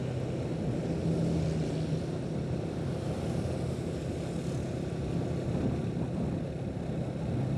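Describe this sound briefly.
A motor vehicle's engine running steadily under way, with road and wind noise and small rises and falls in engine pitch.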